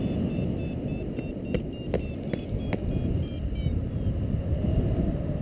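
Wind rushing over the microphone of a paraglider in flight, with a flight variometer giving short repeated beeps that shift in pitch for the first few seconds, the beeping that signals the glider is climbing in lift. A few sharp clicks come in the middle.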